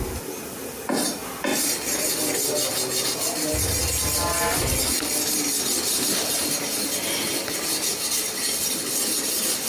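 Hardwood block charged with polishing paste rubbed along a katana's steel blade: a steady, scratchy rubbing of wood on steel, a polishing stage of hand sharpening. Two sharp clicks a little after a second in.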